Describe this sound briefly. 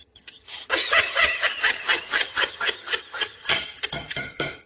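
A man's high-pitched laughter, a rapid run of short 'ha' notes.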